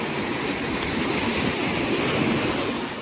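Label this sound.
surf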